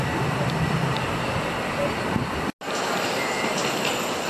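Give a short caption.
Busy city street traffic.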